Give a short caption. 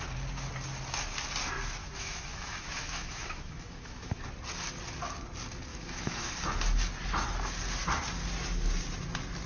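Black plastic wrapping crinkling and rustling irregularly as hands pull it away from a plant's root ball.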